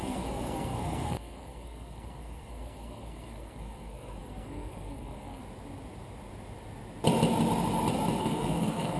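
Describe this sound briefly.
City street traffic: low rumble of car engines and passing vehicles.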